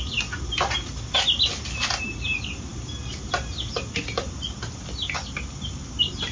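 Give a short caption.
A brood of chicks a couple of weeks old, peeping in short, high calls over and over, with scattered sharp clicks and a faint low hum underneath.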